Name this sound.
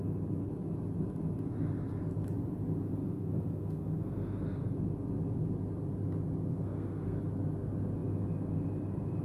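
small tools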